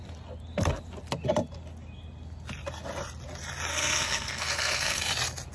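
A few sharp knocks of knife and fish on a cutting board during fish filleting, then about three seconds of scraping.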